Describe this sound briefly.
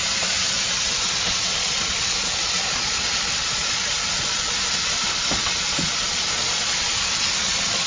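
Food frying in a hot pan, with a steady sizzle and a few faint clicks.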